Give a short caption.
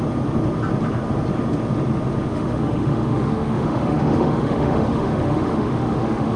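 Limited express Sonic tilting electric train running at speed, heard from inside the passenger car: a steady rumble of wheels on rail with a constant thin whine above it.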